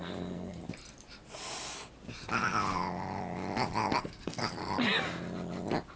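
Dog growling low and steadily in rough play with a cat, broken by a few short, louder, higher cries that fall in pitch, about two and a half and four and a half seconds in.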